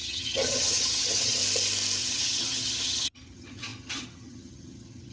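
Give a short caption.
Sliced onions frying in hot oil in an aluminium pot.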